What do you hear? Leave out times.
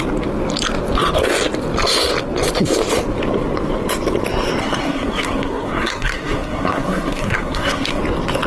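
Close-miked mouth sounds of a person biting and chewing braised fatty pork belly with its skin on, with many short, irregular clicks and smacks throughout.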